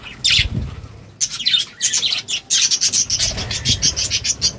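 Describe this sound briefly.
A flock of budgerigars chirping and chattering, with wing flutters as birds hop and land between perches.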